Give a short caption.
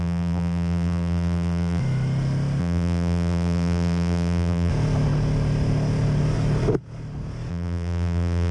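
Yamaha YZF-R3's 321 cc parallel-twin engine running steadily under way at road speed, its pitch shifting a little up and down with the throttle.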